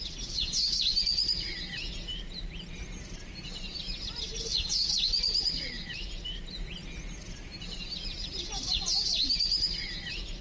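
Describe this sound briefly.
Birdsong.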